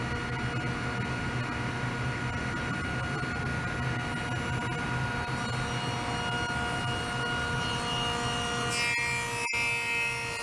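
Table saw running steadily at speed. From about five and a half seconds in, a black walnut workpiece clamped upright in a tall jig is fed into the blade, and the cut adds a rising hiss that is loudest about eight and a half to nine and a half seconds in.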